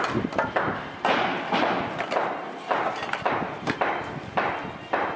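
Construction-site work noise: a regular run of rough knocks and scrapes, about two a second.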